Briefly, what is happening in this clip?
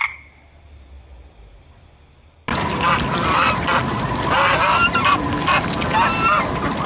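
A monkey frog gives two short calls.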